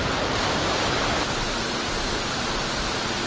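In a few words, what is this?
waterfall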